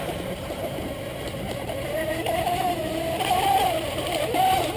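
Small electric RC boat running on the water, its Leo 2845 3540 kV brushless motor driving a two-blade aluminium prop on a flexible wire shaft. It gives a faint whine that rises and falls in pitch.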